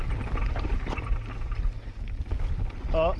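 Mountain bike rolling fast down a dirt trail: steady wind rumble on the microphone, with tyre noise and scattered clicks and rattles from the bike over loose dirt and stones. A brief wavering voice-like call sounds about three seconds in.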